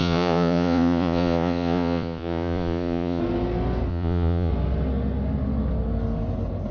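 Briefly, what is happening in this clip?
Toyota GR Supra (MKV) engine heard from inside the cabin during a quarter-mile drag pass.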